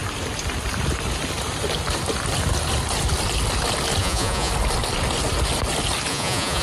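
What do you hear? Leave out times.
Rainwater trickling down a house downspout into a corrugated drain pipe, with many fine drips.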